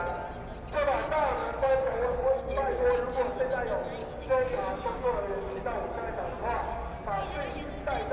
Executive Yuan, Taipei City - Student activism
Student activism, Walking through the site in protest, People and students occupied the Executive Yuan
Zhongzheng District, Taipei City, Taiwan, 23 March